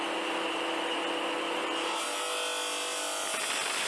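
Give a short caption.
Bench rubber-hose cutting machine running with its industrial dust-extraction vacuum, a steady whine with several held tones.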